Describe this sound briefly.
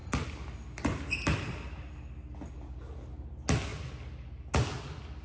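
Basketball dribbled on a hardwood gym floor.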